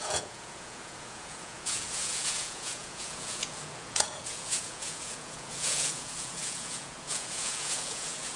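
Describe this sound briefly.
Food-prep handling at steel trays: a few sharp clicks and knocks.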